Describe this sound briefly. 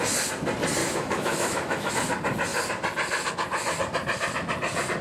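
Narrow-gauge steam locomotive working hard.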